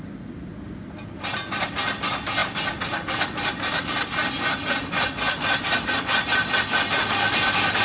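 Komatsu PC210 hydraulic excavator running on its diesel engine, a low steady hum that about one and a half seconds in is joined by a fast, even rasping clatter, about six or seven beats a second, growing gradually louder.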